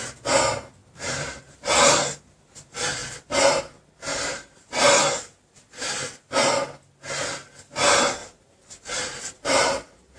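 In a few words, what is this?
breathing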